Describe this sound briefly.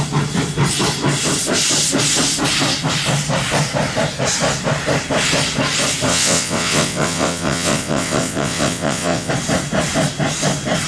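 QR C17-class 4-8-0 steam locomotive C17 974 working a passenger train, its exhaust beating in a fast, even rhythm over a constant hiss of steam.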